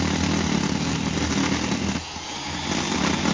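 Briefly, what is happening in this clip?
Straight grinder (die grinder) running with a burr in olive wood, a steady motor whine with grinding noise.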